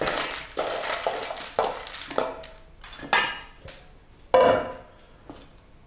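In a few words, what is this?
mixing bowl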